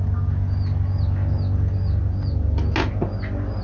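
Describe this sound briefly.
Chickens.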